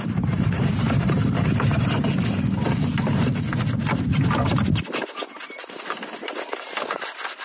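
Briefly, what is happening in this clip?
Cloth towel rubbing and wiping over engine-bay parts and hoses, a continuous scratchy scrubbing.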